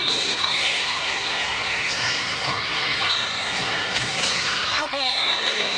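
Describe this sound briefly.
Indoor volleyball rally: sharp slaps of hands and arms on the ball, and shoes squeaking on the court floor, with players calling out.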